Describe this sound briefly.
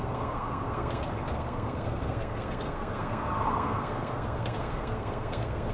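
Cabin noise of a moving city bus: a steady engine and road rumble, with frequent short rattles and clicks from the interior fittings.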